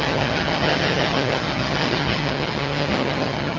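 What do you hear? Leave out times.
KiwiRail freight train of container wagons passing over a rail bridge.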